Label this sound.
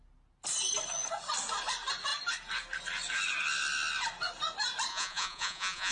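laughter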